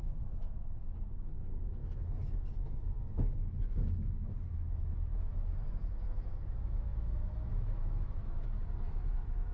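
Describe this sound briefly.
A vehicle engine running steadily.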